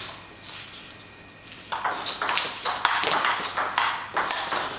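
Table tennis rally: the celluloid ball clicking off the paddles and bouncing on the table in a quick back-and-forth. About two seconds in, a louder, denser stretch of noise joins the clicks.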